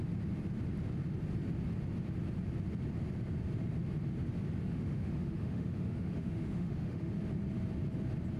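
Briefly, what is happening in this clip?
Steady cabin noise inside a Boeing 787-8 airliner in flight: a low, even drone from the jet engines and the rushing air, with a faint steady hum above it.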